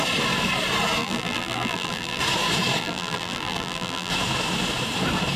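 Bandsaw running with its blade cutting along a curve through a thick wooden plank: a steady machine drone with the hiss of the cut.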